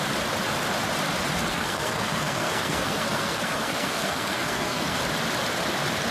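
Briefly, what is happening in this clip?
A small woodland brook running over rocks in low cascades.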